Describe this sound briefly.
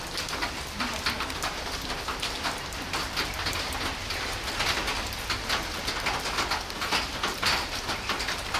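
Steady rain falling, a continuous patter of many irregular drop ticks.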